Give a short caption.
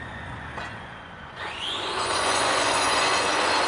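Handheld electric angle grinder cutting into a stone block, with a high, steady whine under load.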